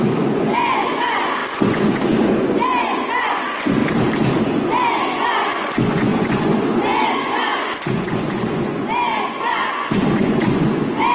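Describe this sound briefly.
Supporters in an indoor sports hall beating a drum in a steady rhythm, with voices chanting in time, echoing in the hall.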